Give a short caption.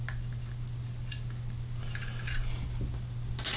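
Small, sharp metallic clicks and taps, scattered and irregular, from a 1.5 mm Allen key working the set screws on a Machine Vapor paintball gun's metal regulator.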